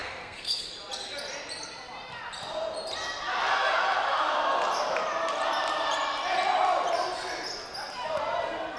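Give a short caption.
Basketball bouncing on a hardwood gym floor amid calling voices from players and spectators, echoing in a large gymnasium.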